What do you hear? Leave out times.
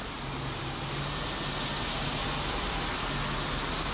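Steady rain.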